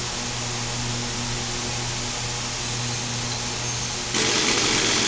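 Steady low hum of a repair-shop bay. About four seconds in, a sudden loud burst of mechanical tool noise starts and is still going at the end.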